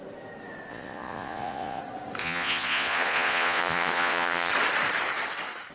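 Audience applauding, starting abruptly about two seconds in and dying away about a second before the end.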